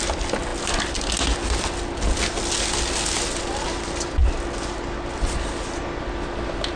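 Cardboard of a Hit Parade jersey box being handled and opened. There are scattered taps and scrapes, a soft sliding rub of cardboard from about two to three and a half seconds in, and a dull knock about four seconds in as the box is set down or bumped.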